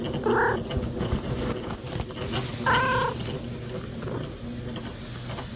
Sound effects > Animals
This sound was recorded with my Samsung Galaxy S23+ using the mobile app WaveEditor and finessed with Adobe Audition.